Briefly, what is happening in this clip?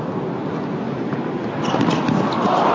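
Tennis rally on an indoor hard court.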